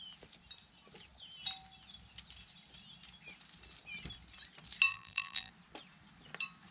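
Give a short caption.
Chickens clucking and small birds chirping in short calls.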